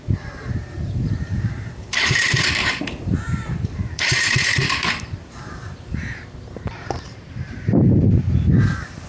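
Two loud hissing bursts of about a second each, then near the end a brief pulsing low whir of about a second from the Pulsar 180's electric starter motor cranking; the engine does not keep running.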